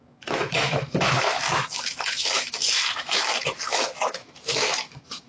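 Clear plastic wrapping crinkling and being pulled off the cards from a just-opened 2017-18 Upper Deck Ultimate hockey box, handled in quick irregular crackles that stop about half a second before the end.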